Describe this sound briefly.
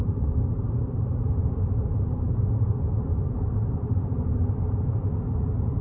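Steady low road and tyre rumble inside the cabin of a 2022 Infiniti QX50 cruising at freeway speed, with its turbocharged four-cylinder engine heard faintly under a little wind noise.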